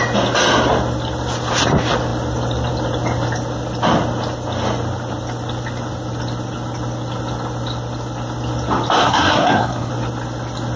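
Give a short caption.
Steady low hum of aquarium equipment, with a few short clicks and splashy bursts scattered through.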